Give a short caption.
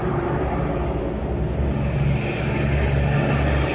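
Steady low mechanical rumble.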